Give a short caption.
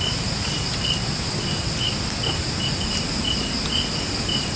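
Crickets and other night insects chirping.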